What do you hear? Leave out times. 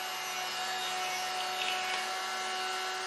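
Handheld plunge router running at a steady high whine as it is swung around a circle-cutting jig, its bit cutting through a round tabletop.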